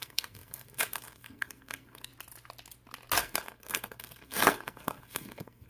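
Foil wrapper of a Mosaic basketball card pack crinkling and crackling as it is torn open by hand, in a run of irregular crackles. The loudest come about three and a half seconds in and just before five seconds.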